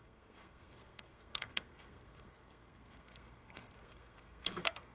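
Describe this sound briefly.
Scattered sharp metallic clicks and clinks of a screwdriver and small screws being worked out of a radiator and fan assembly.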